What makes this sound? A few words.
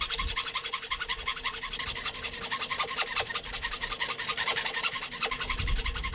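hand saw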